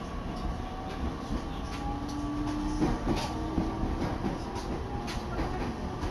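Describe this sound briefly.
Electric train heard from inside the carriage as it pulls away from a station.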